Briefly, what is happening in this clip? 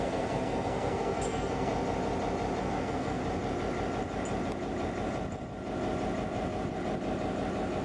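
Two ALCO RS-3 diesel-electric locomotives idling steadily, their V12 ALCO 244 diesel engines running at a constant low idle.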